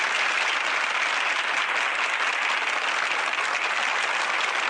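A large audience clapping steadily in a loud, even wash of applause.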